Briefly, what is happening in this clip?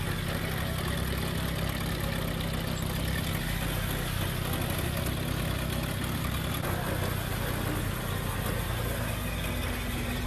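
Diesel engines of heavy earthmoving machinery running steadily.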